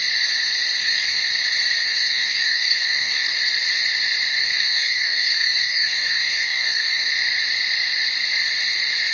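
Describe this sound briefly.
Dense night chorus of calling frogs, a steady high-pitched din that holds without a break.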